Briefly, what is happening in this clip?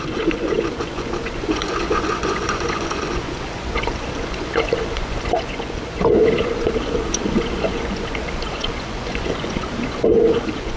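Underwater sound picked up by a snorkeler's camera.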